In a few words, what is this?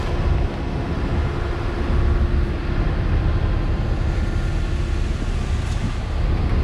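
engine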